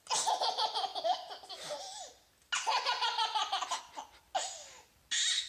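A baby laughing hard: two long fits of rapid, pulsing laughter, then two short bursts near the end.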